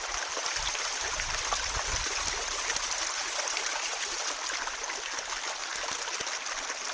Kronach, Deutschland - Dobergrundbach
Der Dobersgrundbach Frühjahr 2013